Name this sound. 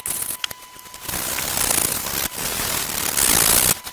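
wood plane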